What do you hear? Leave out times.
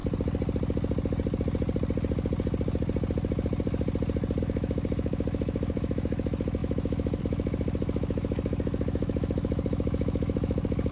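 Large circular saw ripping a dry teak beam.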